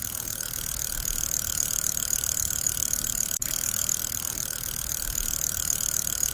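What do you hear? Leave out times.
Fidget spinner whirring steadily on its ball bearing: a continuous hissing hum.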